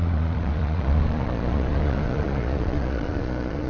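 John Deere 331G compact track loader's diesel engine running steadily, a low even rumble.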